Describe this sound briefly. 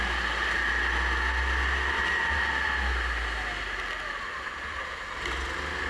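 Go-kart engine running, heard from a camera mounted on the kart, with a steady low rumble on the microphone.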